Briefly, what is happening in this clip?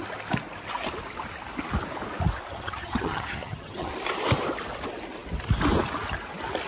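Lake water lapping and splashing at the shore, with many scattered sharp clicks and knocks through it.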